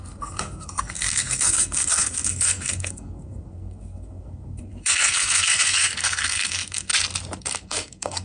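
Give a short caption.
Hands handling hollow plastic toys: scattered plastic clicks, taps and scrapes. Several louder stretches of rattling and rustling come in between.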